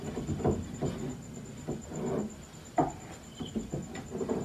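Scattered light knocks and taps from a marine plywood shelf board being handled against its wall brackets, the sharpest knock about three seconds in.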